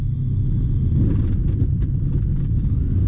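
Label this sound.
aircraft engine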